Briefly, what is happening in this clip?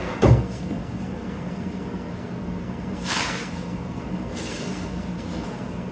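Unpacking slot car track.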